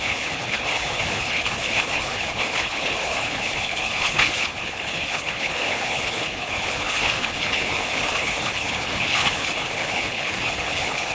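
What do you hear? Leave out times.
Oase foaming jet nozzles (35-10E) running, their columns of aerated water splashing steadily as they fall back.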